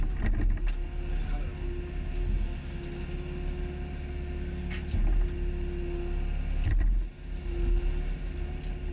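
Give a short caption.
Mini excavator's diesel engine and hydraulics running steadily under load, with a steady whine that wavers slightly in pitch as the boom and bucket work.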